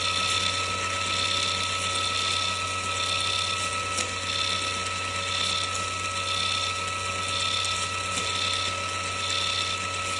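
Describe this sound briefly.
Electric motor driving the Capo Samurai Sixer's two-stage RC gearbox, a steady high whine of motor and meshing gears.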